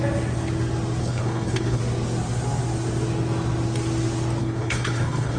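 A steady low machine hum fills the background. A few light clicks come from a spoon and chopsticks knocking against a ceramic bowl, the sharpest about four and a half seconds in.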